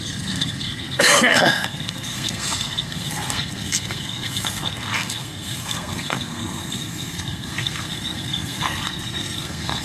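Small frogs (nhái) calling as a steady chorus in the rain, with a thin high ringing note and scattered faint ticks. About a second in, a short loud burst, about half a second long, stands out over it.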